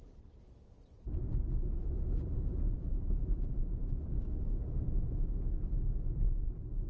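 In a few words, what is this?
car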